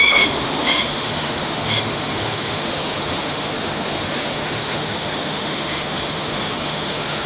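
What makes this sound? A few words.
insects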